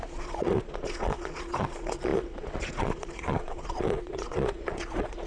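Close-miked crunching of frozen shaved ice being chewed, about two crunches a second.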